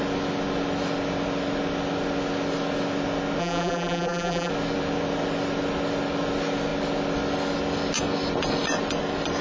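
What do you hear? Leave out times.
Steady hum of a CO2 laser marking system, holding several even tones.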